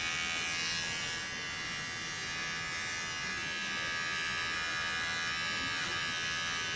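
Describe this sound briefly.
Electric hair clippers running with a steady buzz as they cut hair up the back of the neck, the level dipping a little now and then as they move.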